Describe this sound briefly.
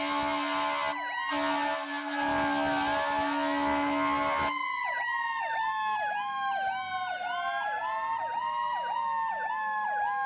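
Seagrave fire engine responding.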